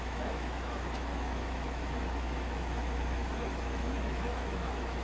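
Steady low rumble with a hiss over it, with a faint click about a second in.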